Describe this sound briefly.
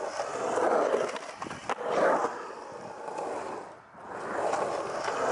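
Skateboard wheels rolling on a concrete bowl.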